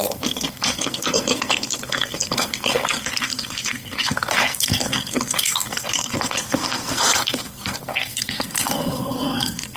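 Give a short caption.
Close-up mouth sounds of a person eating malatang (spicy mala soup): wet chewing of chewy pieces, with frequent sharp clicks and smacks throughout.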